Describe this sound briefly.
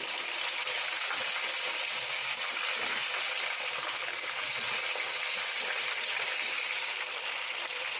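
Egg-coated cabbage rolls deep-frying in a pan of hot oil, a steady sizzle.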